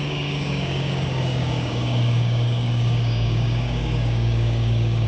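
Hino 500 tank truck's diesel engine running steadily under load as the truck drives through deep mud.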